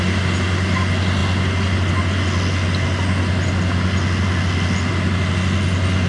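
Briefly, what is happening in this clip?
Self-propelled Dewulf RA 3060 potato harvester at work, its diesel engine running steadily under load with a constant low drone.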